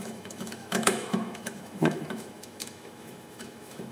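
Screwdriver turning small machine screws into a gearmotor tilt assembly's hub, with light clicks and rattles of metal parts being handled. Two louder knocks come about a half and one and a half seconds in.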